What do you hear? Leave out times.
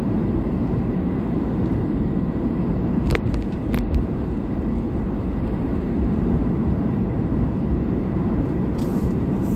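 Steady road and engine noise inside a moving car's cabin, mostly a low rumble.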